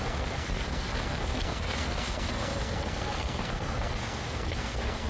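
Tour boat under way: its engine running steadily with water rushing along the hull and wind buffeting the microphone.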